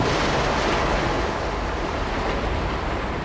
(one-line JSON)
{"title": "湖下海堤, Jinning Township - In mentioning the shore", "date": "2014-11-03 06:52:00", "description": "In mentioning the shore, sound of the waves, Crowing sound\nZoom H2n MS+XY", "latitude": "24.46", "longitude": "118.30", "altitude": "4", "timezone": "Asia/Taipei"}